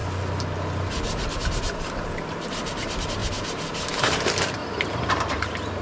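A kitchen sponge scrubbing a small metal can opener in a dish basin: a run of quick rubbing strokes, heaviest about four seconds in.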